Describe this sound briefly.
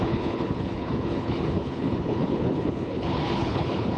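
Tour boat's engine running at a steady cruise, a constant hum, with wind noise on the microphone.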